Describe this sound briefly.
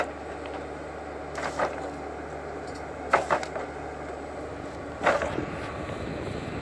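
Timberpro 840B forwarder at work.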